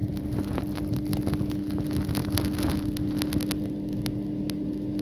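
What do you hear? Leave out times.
A steady low electrical hum, with scattered faint clicks and crackles of a phone being handled as it moves around.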